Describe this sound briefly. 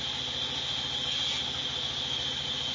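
Sawmill band saw ripping rain tree planks.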